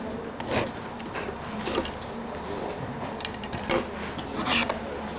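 Dark cloth rustling and rubbing over a concealed camera's microphone, with irregular soft clicks and knocks over a low steady room hum.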